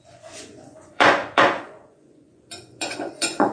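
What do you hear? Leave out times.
Steel chef's knife knocking and scraping on a wooden cutting board as diced carrot is scooped up and moved into a glass bowl: a string of sharp knocks and clatters.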